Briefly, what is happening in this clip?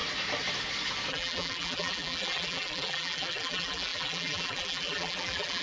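Aquarium filter running: a steady rush of moving water with a faint motor hum beneath it.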